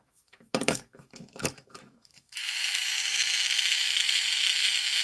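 Plastic clicks as an AA battery is fitted into a Plarail Thomas battery toy train. About two seconds in, its small electric motor and plastic gears start whirring steadily as the wheels spin freely off the track, running smoothly.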